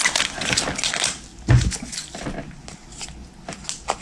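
Crinkling and crackling of a foil trading-card pack being handled, with a soft thump just under two seconds in and a few small clicks; near the end scissors snip into the pack.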